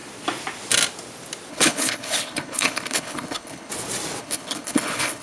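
Handling noise from an LCD monitor's internal metal chassis and circuit boards being moved and set down: a few sharp clicks and knocks, the loudest about two seconds in.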